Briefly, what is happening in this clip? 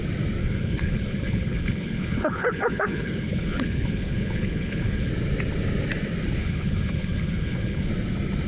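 Motor scooter riding over a rough dirt and gravel road.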